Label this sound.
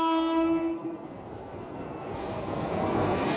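train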